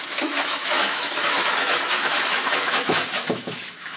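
Wet 5.56 brass cases rattling as they are tipped out of a Frankford Arsenal tumbler drum into a sifter: a rapid series of sharp metallic clicks over rushing, splashing water.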